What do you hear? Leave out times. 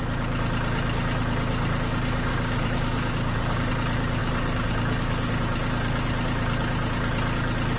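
Kubota diesel engine idling steadily.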